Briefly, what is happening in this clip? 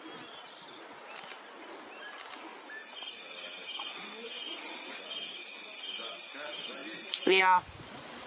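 Insects chirring faintly.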